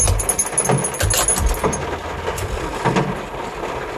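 Car keys jangling on their ring as the key is turned in the ignition switch to switch the ignition on, with sharp clicks and low thumps in the first second and a half, then a few faint clicks; the engine is not started.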